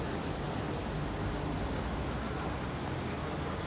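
Steady rushing background noise with a low rumble, no distinct events.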